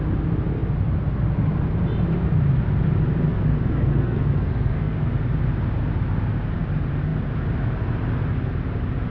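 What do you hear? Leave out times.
Steady low rumble of traffic idling at a red light.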